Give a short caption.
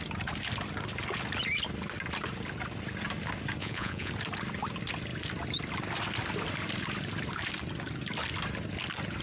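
A small fishing boat's steady low drone with water sloshing, overlaid by scattered clicks and rustles as a three-ply nylon gill net is pulled in by hand over the gunwale.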